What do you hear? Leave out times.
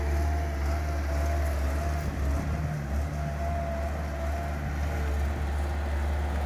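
Bobcat 753 skid steer loader's diesel engine running steadily while the machine works its loader arms and sweeper bucket and drives.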